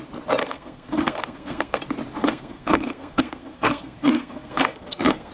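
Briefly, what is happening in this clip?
Close-miked crunching and chewing of edible chalk.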